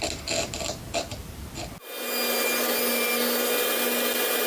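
A marking knife scratches and ticks along a walnut board. About two seconds in, a table saw takes over, running steadily with its blade spinning in a crosscut sled, with a steady hum under the noise. This is the loudest part.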